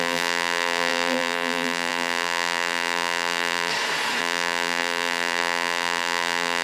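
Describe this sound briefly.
Bee vacuum running steadily, a continuous motor whine and rush of air.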